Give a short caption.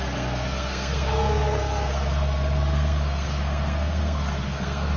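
Bobcat skid-steer loader's engine running steadily under load while the machine works a bucket of dirt. Its level rises and falls slightly as the throttle and load change.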